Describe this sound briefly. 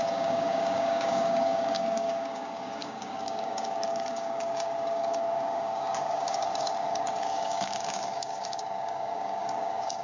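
Flake ice machine running: a steady mechanical drone with a few held tones, under irregular sharp crackling clicks as ice flakes break off the freezing drum.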